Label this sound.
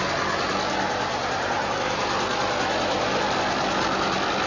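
quad engine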